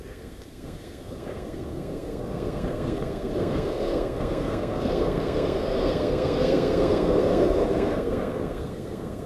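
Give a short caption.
Wind rushing over a helmet-mounted camera's microphone, with the hiss of skis on snow, as a skier gathers speed downhill.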